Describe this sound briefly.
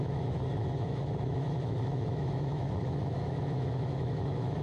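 Waste oil burner running steadily: its blower fan and oil flame make an even, unbroken noise with a strong low hum.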